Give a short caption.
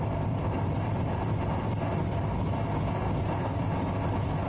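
Ship's engine running steadily, a constant low hum with no change in pace.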